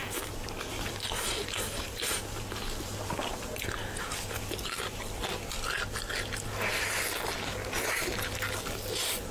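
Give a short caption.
Close-miked eating: biting, tearing and chewing tripe-wrapped minced lamb balls (du bao yang rou), with many short, irregular sharp bite and mouth noises. A steady low hum runs underneath.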